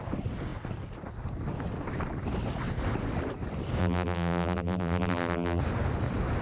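Wind rushing over a GoPro's microphone while skiing downhill through deep powder, mixed with the hiss of the skis cutting through snow; the rush grows louder about halfway through as speed picks up.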